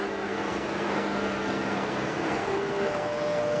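Bobcat skid-steer loader running, a loud, steady machine noise with a constant hum under it that shifts in tone about three seconds in.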